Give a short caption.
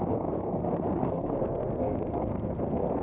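Steady wind noise buffeting a helmet-mounted action camera's microphone while riding a horse at a canter.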